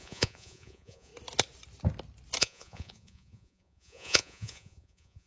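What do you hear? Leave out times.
Farrier's hoof nippers cutting through a horse's hoof wall.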